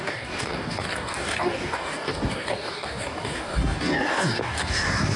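Hurried footsteps and scuffs on asphalt as people haul a fire hose along the road, with irregular knocks throughout. About three and a half seconds in it grows louder with rough, breathy sounds of someone breathing hard from the effort.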